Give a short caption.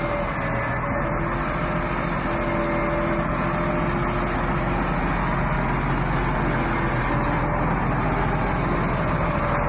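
Lonking ZL50C wheel loader's diesel engine running steadily as the loader maneuvers slowly at low speed, with a higher tone coming and going over the drone.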